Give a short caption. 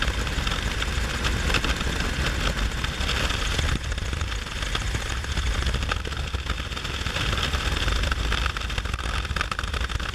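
Helicopter engine and rotor drone from inside the cabin in flight, loud and steady, mixed with wind rushing through the cabin.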